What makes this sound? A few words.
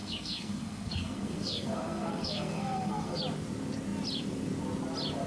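bird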